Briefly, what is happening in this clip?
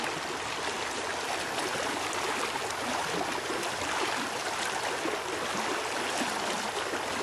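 Steady, even rushing hiss of outdoor lakeside ambience.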